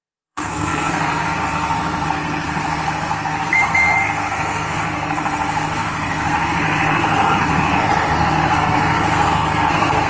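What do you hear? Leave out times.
Coconut coir sifting machine, a rotary drum sieve, running with a steady motor hum.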